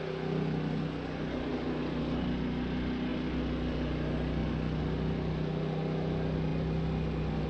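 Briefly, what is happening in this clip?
Petrol cylinder lawn mower running steadily with its scarifying/lawn-rake cassette fitted, raking up leaves.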